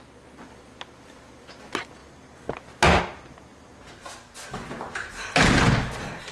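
Household knocks and bangs: a few light knocks, then a sharp loud bang, then rustling handling and a second, longer and rougher bang a little before the end, the sort made by a drawer or door being shut hard.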